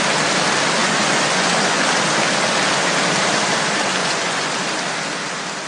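Steady, even rushing hiss of noise with no distinct events, fading away over the last second or so.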